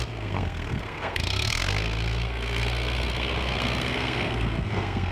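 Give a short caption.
Kubota compact tractor's diesel engine working hard as its front blade pushes soil.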